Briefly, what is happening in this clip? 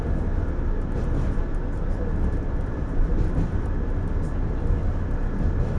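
JR Central 117 series electric multiple unit running along the line, heard from inside the cab: a steady rumble of wheels on rail and running gear, with faint light ticks.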